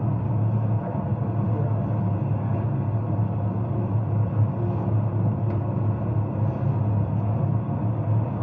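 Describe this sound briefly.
Steady low engine rumble of motorcade SUVs pulling up and idling, with faint scattered clicks, heard through a television's speaker.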